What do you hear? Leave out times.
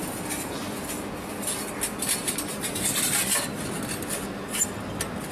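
BHJ 300W pulsed laser welder firing in a rapid series of ticks as it spot-welds the seam of a stainless steel channel letter, over a steady machine hum.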